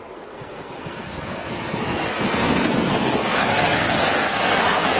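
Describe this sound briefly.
Passenger train passing close by at speed.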